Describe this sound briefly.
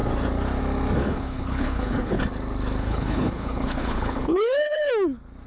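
Motorcycle engine running steadily under load on a steep off-road climb, with a continuous low rumble.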